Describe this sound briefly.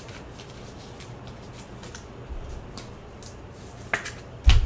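Trading cards being handled on a table: sparse light clicks and flicks of card stock, with a few short dull knocks.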